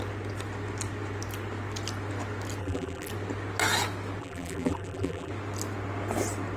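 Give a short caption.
A metal spoon clinks and scrapes against a ceramic plate a few times.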